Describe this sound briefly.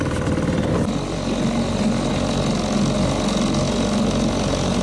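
Cold Tohatsu outboard motor running while it warms up, choke held closed in the frost.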